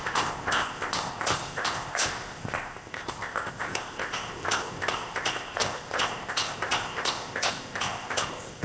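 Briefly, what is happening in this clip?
Table tennis rally.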